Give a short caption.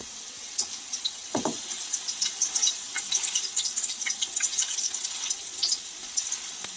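Pholourie fritters frying in hot oil in a pan: a steady sizzle with frequent small crackling pops. A few sharp knocks of the metal skimmer against the pan.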